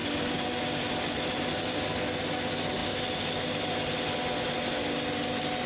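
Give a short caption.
Tractor-driven forage mill (Molino 24 Monster Blue) running steadily, chopping dry stalks picked up off the ground and blowing them up its spout, over the tractor's engine; a loud, continuous mechanical din with a steady hum.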